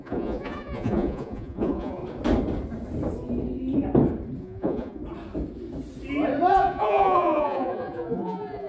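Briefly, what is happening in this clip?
Wrestlers' bodies and feet hitting the ring canvas in repeated thuds and slams.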